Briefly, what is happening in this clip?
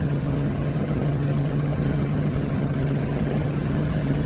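Cummins ISC diesel engine of a 2002 Blue Bird CS transit bus running at highway speed, heard from inside the cabin as a steady low drone with road noise.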